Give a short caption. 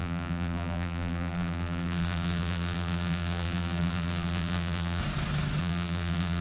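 Steady low mechanical hum with a hiss over it.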